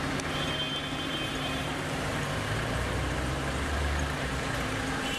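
A motor vehicle's engine running steadily while it drives, with continuous road noise. The low rumble swells briefly about two-thirds of the way through.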